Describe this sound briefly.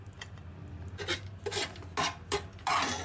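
A metal spoon clinking and scraping in a cooking pot as thick prawn curry is scooped out.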